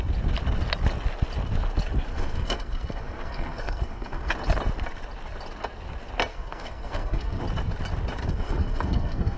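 Raleigh Ascent mountain bike rolling along a gravelly dirt road: steady tyre rumble on the loose surface, with scattered, irregular clicks and rattles from the bike over the bumps.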